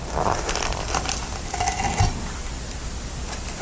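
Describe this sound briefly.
Knife sawing through a burrito coated in crushed hot Cheetos, the crunchy coating crackling and crinkling as the blade works.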